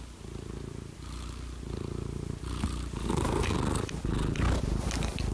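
Domestic cat purring steadily, growing louder as the microphone comes right up against its fur. From about halfway there is scratchy rubbing of fur on the microphone and a few sharp clicks.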